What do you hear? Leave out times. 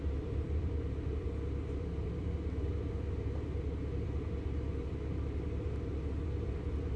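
LiAZ-6213.65 articulated city bus's diesel engine idling while the bus stands still, heard from inside the passenger cabin as a steady low rumble.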